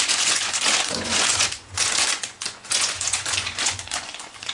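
Clear plastic bag crinkling irregularly as it is handled and opened to unwrap a projection-TV replacement lamp in its housing, with brief lulls about two seconds in.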